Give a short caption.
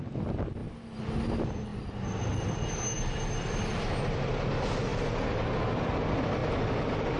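Road traffic noise in slow city traffic, dominated by the steady engine of a double-decker bus running close alongside.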